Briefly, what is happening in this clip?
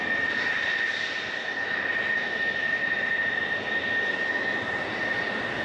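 F-16C fighter jet engines at taxi power.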